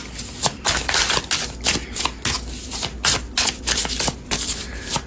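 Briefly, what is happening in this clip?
A deck of tarot cards being shuffled by hand: a run of quick, irregular card snaps and flicks.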